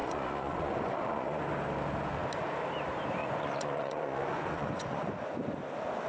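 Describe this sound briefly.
AgustaWestland AW169 helicopter flying overhead.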